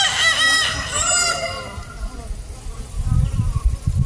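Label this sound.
bee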